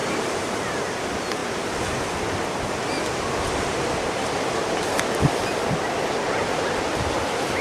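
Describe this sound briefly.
Ocean surf breaking and washing over a rocky shore, a steady rushing noise.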